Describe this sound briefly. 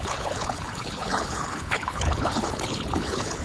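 Kayak paddle blades dipping and pulling through calm canal water.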